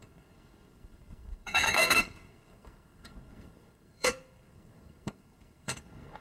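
Metal clinking of altar vessels and a tabernacle at the altar: a rattle of clinks about two seconds in, then a sharp metallic knock with a brief ring and, a second and a half later, a smaller click, as the tabernacle door is shut and locked.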